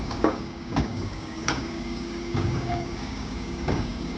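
Dennis Elite 6 refuse truck running with its Terberg OmniDEL bin lift tipping and emptying a wheelie bin: a steady machine hum with four sharp knocks as the bin is shaken out and lowered.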